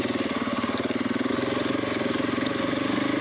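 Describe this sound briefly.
Adventure motorcycle engine running at low revs, with small changes in pitch as the throttle is worked.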